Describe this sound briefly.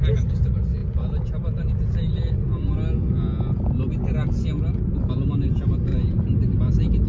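Steady low rumble of a moving car's engine and tyres on the road, heard from inside the cabin.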